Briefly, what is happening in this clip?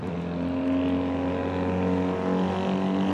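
Honda CD175 parallel-twin four-stroke motorcycle engine running through dual megaphone mufflers as the bike rides by on the road. The engine note climbs steadily and drops sharply a few times.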